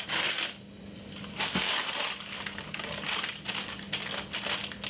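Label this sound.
paper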